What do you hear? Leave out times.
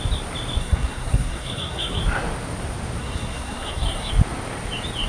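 A small bird chirping in four short runs of quick, high notes, over a low rumble on the microphone.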